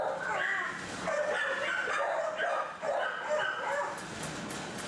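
Many shelter dogs in a kennel block barking at once, the barks overlapping without a break.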